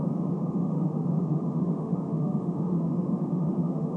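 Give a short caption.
Steady low droning background noise with no distinct events in it, typical of a poor-quality recording.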